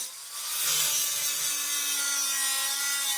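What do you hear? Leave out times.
Corded angle grinder with a cut-off disc cutting through the steel rear body panel of an old VW Beetle. It runs in several passes with short breaks, and its whine dips in pitch as the disc bites into the metal.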